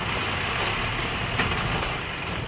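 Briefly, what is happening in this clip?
Mercedes-Benz Unimog U 5023 truck's four-cylinder diesel engine running steadily as the truck drives slowly over gravel.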